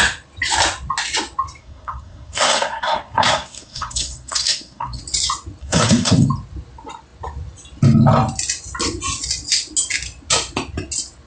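Kitchen knife cutting tomato on a plastic cutting board, with irregular taps and scrapes, and two heavier thumps about five and a half and seven and a half seconds in.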